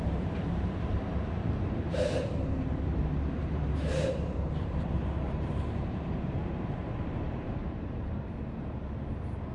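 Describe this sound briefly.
City street traffic.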